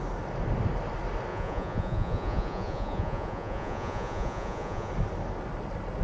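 Small passenger ferry's engines running steadily as it moves across the water, a constant low rumble, with wind buffeting the microphone now and then.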